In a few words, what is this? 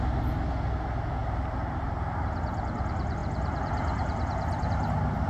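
diesel engine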